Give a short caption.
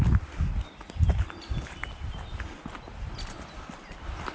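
Footsteps of a person walking at a steady pace on a wet, gritty road, a regular crunch of shoes.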